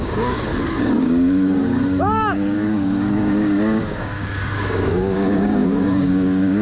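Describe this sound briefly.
Dirt bike engine running under throttle on a rough trail, its pitch rising and falling as the rider opens and closes the throttle through the turns.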